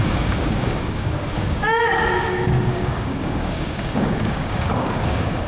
Soundscapes > Urban
Berlin - museum walk
I recorded this while visiting Berlin in 2022 on a Zoom field recorder. This was recorded while walking in a museum in Berlin.